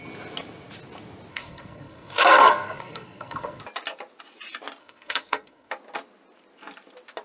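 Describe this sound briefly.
Workshop handling of cordless power tools.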